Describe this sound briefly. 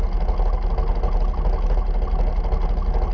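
Dragster engine idling with a rough, uneven beat.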